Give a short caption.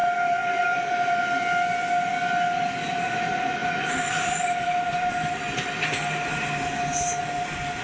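Indian Railways electric locomotive sounding one long, steady horn as it approaches and passes at speed.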